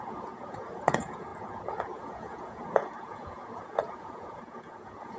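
Multani mitti (Fuller's earth clay) being bitten and eaten: four brief sharp crunches about a second apart, the first the loudest, over a steady low hiss.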